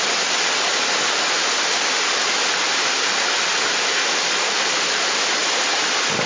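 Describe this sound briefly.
Bigar waterfall: water pouring over moss-covered rock into a pool, a steady rushing hiss.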